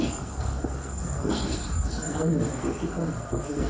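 A steady, thin high-pitched tone comes in just after the start and holds unchanged, with faint low voices murmuring beneath it.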